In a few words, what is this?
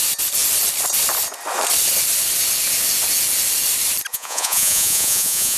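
hiss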